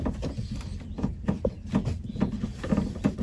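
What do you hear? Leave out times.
Small handling clicks and taps as an insulated screwdriver works a terminal screw on a GFCI outlet.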